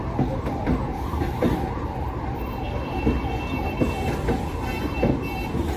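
Container freight wagons rolling past at close range: a steady low rumble, with the wheels knocking over rail joints about once a second. A high tone that wavers up and down about three times a second runs through it all.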